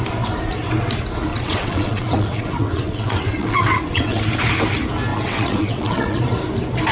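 Budgerigars chirping faintly and sparsely, a few short chirps clustering around the middle, with scattered light clicks and scratches.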